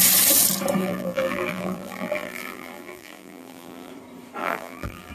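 A kitchen tap runs hot water into a stainless steel sink and is shut off about half a second in. After that come faint handling sounds and a short knock near the end.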